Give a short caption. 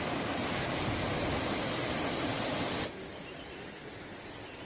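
Steady rushing noise of flowing water.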